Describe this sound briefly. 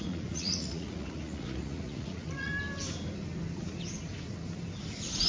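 A cat meowing several times in short, separate calls over a steady low background hum.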